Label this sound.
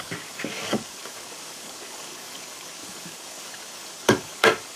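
hammer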